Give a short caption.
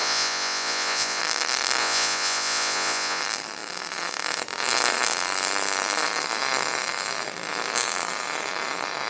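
Welding arc crackling steadily as a weld is run on a steel clamp.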